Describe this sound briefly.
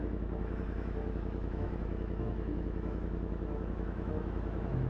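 Yamaha MT-10's crossplane inline-four engine idling steadily while the motorcycle stands still.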